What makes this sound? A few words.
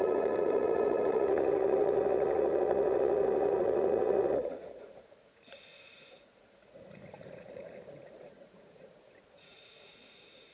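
scuba regulator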